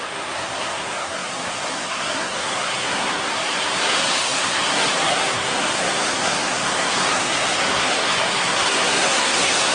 Cape D’Aguilar, Cape D’Aguilar Rd, Shek O, Hong Kong - Cape D’Aguilar
Cape D'Aguilar is a cape on southeastern Hong Kong Island. It is named after Major-General George Charles D'Aguilar. You can listen to the seashores hitting the rocks at the cape.
鶴咀是香港島東南端的一個海角，其命名取自曾任駐港英軍總司令和香港第一任副總督的德己立爵士（Sir George Charles D'Aguilar）。你可以聽到海浪持續拍打岩石的聲音。
#Waves, #Seashores, #Ocean, #Sea, #Water